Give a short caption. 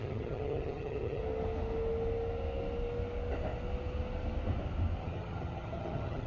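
Keikyu 1000-series electric train with Siemens inverter running, heard from inside the car: a steady rumble of wheels on rail, with a single whine rising slowly and evenly in pitch as the train gathers speed.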